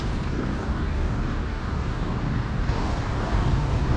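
Wind buffeting the microphone as a steady low rumble while a kayak glides along the lock wall, with a few light splashes of water from the paddle right at the start.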